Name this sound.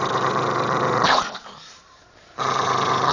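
dog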